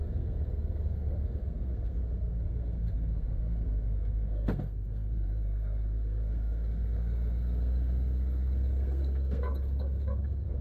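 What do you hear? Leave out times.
A 1970 Chevy C50 dump truck's engine is running while the truck drives along, heard from inside the cab as a steady low drone.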